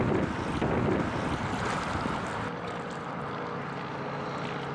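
Wind buffeting the microphone for about the first second, then the steady engine drone of a motor cruiser passing on the river, with a faint held tone coming in about halfway through.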